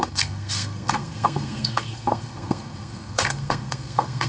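Wooden rolling pin working roti dough on a wooden board: scattered light clicks and knocks of wood on wood, the sharpest about three and a half seconds in and a few more quick ones near the end.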